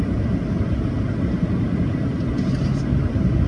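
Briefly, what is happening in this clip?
Steady low vehicle rumble heard from inside a stopped car's cabin, its engine idling, with cars passing on the road outside.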